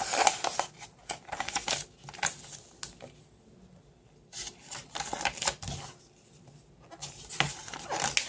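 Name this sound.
paper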